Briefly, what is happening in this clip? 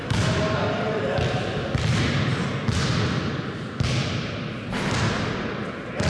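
A basketball being dribbled and bounced on a hard gym floor, with repeated thuds through the whole stretch, mixed with players' voices calling out during play.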